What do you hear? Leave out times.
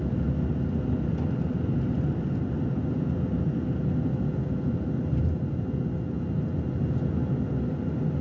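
Inside the cabin of a jet airliner at takeoff power: the engines give a loud, steady rumble with a thin steady tone.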